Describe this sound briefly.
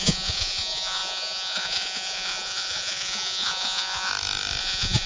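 Corded electric hair clipper running steadily as it trims a dog's thick coat, its blades buzzing.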